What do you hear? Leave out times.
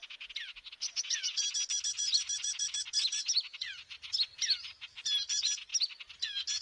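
Lure-call recording for trapping or attracting small birds: many small songbirds chirping and twittering over one another in a dense, high-pitched chorus of rapid trills and short sliding notes, the same phrases recurring again and again.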